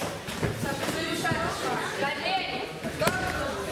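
Gloved punches landing as a few sharp thuds, the loudest near the end, as a fighter goes down onto the ring canvas, with shouting voices in the hall between the blows.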